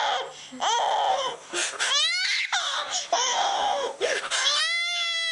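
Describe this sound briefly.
Baby girl laughing in high-pitched squeals and shrieks, ending in two long drawn-out squealing laughs.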